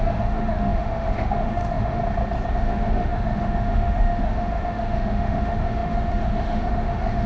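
1977 VW LT 31 fire-brigade truck driving slowly, its engine and drivetrain heard from inside the cab as a steady running noise with a constant tone through it.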